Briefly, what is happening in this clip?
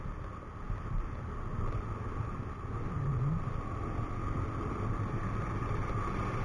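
Motorcycle riding on a wet road, picked up by a helmet-mounted action camera: the engine runs with steady wind and road noise.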